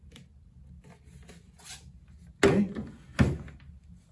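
A plastic circuit trainer box set down on a wooden desk: two solid thumps about three-quarters of a second apart, between light handling rubs.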